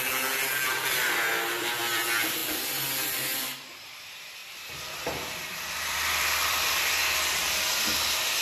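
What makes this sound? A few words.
angle grinder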